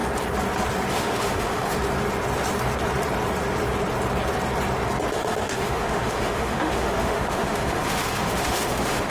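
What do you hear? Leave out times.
Pork slices and mushrooms bubbling in liquid in a stainless-steel pot, with a steady crackle.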